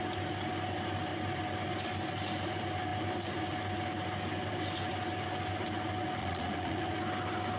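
Marinated chicken pieces frying in hot oil in an aluminium wok: a light sizzle with a few faint crackles. Under it runs a steady low hum with a constant tone.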